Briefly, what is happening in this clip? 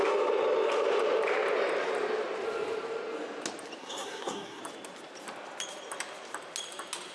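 Table tennis rally.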